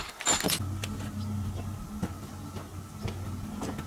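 A hammer strikes stone three times in quick succession, sharp ringing clicks, dressing a rock for a dry-stone wall; the strikes stop after about a second. A faint steady low hum follows, with a few light knocks of stone.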